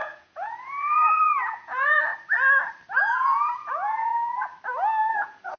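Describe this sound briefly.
Young white wolf pups, gene-edited gray wolves that Colossal Biosciences presents as revived dire wolves, howling together.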